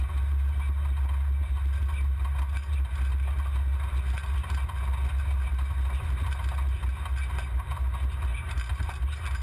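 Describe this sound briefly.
The engine of a tube-frame off-road 4x4 running, heard from under the chassis by the rear axle as a loud, steady low drone.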